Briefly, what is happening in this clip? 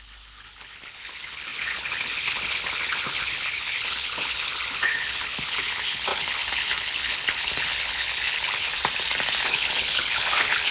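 Pork ribs frying in a large pan, a steady sizzle with many small pops and spatters.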